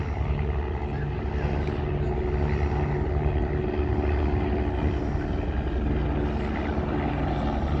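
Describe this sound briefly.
A steady engine drone from an aircraft, over a rushing noise.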